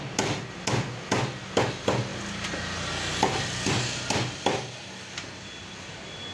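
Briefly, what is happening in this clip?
A long knife scraping the scales off a whole tilapia on a wooden chopping block.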